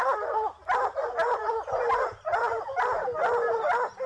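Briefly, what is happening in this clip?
A pack of Walker hounds baying treed, many dogs barking over one another at a black bear up a tree; their barking is the tree bark that tells the hunters the bear is caught.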